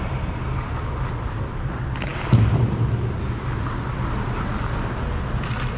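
Ice rink ambience during pick-up hockey: a steady low hum and hiss, with faint distant skate and stick sounds and a single sharp knock about two seconds in.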